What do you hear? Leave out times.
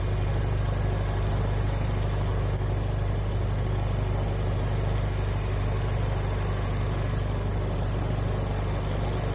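1949 Farmall Cub's four-cylinder engine idling steadily, with a log chain clinking and rattling as it is wrapped around a log.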